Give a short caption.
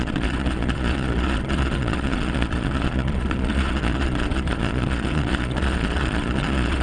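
Steady wind rush buffeting the microphone of a camera riding fast down a mountain road, mixed with road rumble.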